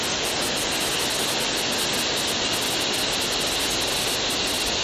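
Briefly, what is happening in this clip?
Steady, even rushing noise with no distinct events, a constant outdoor ambience.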